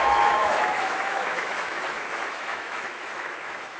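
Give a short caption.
Concert audience applauding.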